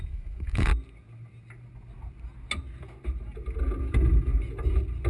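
Four sharp knocks and bumps from crew handling a dragster's chassis close by, the loudest about a second in, over a low rumble.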